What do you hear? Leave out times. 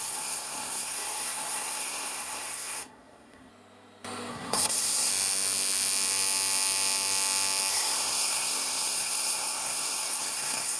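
AC TIG welding arc on aluminium, a steady electrical buzz as weld is built up on a motorcycle crankcase.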